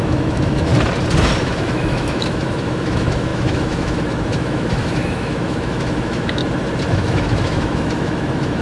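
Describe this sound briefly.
Inside the cab of a Fiat Ducato–based Bürstner motorhome driving slowly: steady diesel engine and road rumble.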